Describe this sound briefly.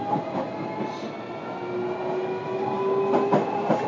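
Running sound inside a JR Kyushu 305 series electric train's motor car: several inverter and traction-motor tones climb steadily in pitch as the train accelerates, over wheel-and-rail noise with sharp clicks from rail joints.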